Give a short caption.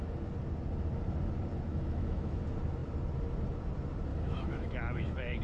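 Truck engine and road noise droning steadily inside the cab at highway cruising speed. A voice comes and goes over it several times.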